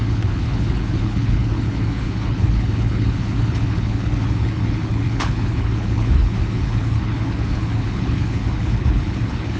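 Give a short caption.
Boeing 777 cabin noise heard from a window seat: a steady low drone of engines and airflow with a constant hum.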